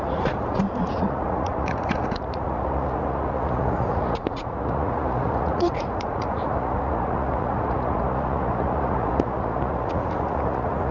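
Husky puppy chewing and gnawing on something on the ground, heard as scattered small clicks and crunches over a steady outdoor background rush.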